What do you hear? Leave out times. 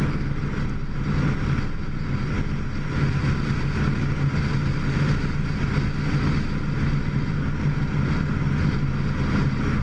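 Vehicle engine droning steadily at cruising speed, with a constant low hum, mixed with wind and road noise as picked up by a camera mounted on the hood.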